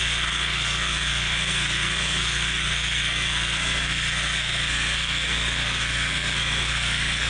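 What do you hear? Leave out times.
Pressure-washer lance spraying high-pressure water onto stone patio slabs, a steady loud hiss of spray on stone over a constant low hum from the machine.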